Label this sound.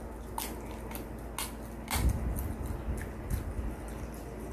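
dog chewing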